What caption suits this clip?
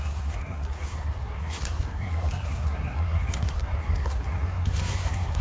Soundscapes > Nature
Walking on Leaves
Me walking on a bunch of crunchy leaves in a park in Brazil. It was a Friday morning, so it was very quiet. I was recordind a short film with some friends (you can hear them clapping and cheering towards the end #0:16 is when they start) and needed to get some stepping sounds. I recorded this on the voice memos app on my phone.
Field-Recording, Steps, People, Birds, Walking, Grass